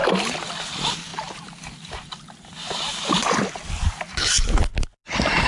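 Bay water lapping and sloshing around a wading angler, with faint distant voices. About four seconds in, a hand bumps and rubs the body-worn camera's microphone. The sound cuts out for a moment, then a steady hiss follows.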